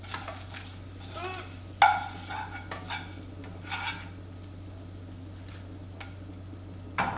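Plastic spatula scraping and clacking in a nonstick frying pan as fried eggs are lifted out, with a sharp clack about two seconds in and another run of scrapes near the end, over a steady low hum.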